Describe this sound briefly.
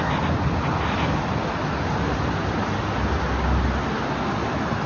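Steady city road traffic: cars passing on a busy avenue.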